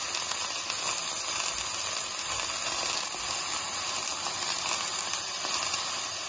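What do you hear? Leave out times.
Tenderloin slices sizzling as they fry in a hot cast iron skillet, a steady hiss, with a few light knocks as more pieces are laid in the pan.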